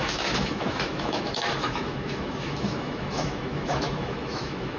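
A few light clicks and knocks of kitchen utensils being handled, the loudest about one and a half seconds in and another near four seconds.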